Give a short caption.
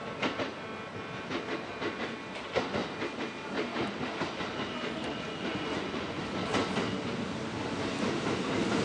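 Kintetsu 30000 series Vista EX limited express train arriving at a station platform.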